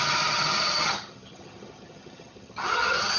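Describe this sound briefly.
Cordless drill boring into a metal gun part held in a vise, drilling holes for the screws that hold the trigger guard down.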